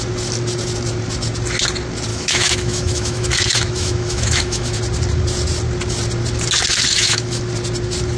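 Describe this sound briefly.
Aerosol can of red spray paint hissing in short bursts as a coat is laid on a bare mower part.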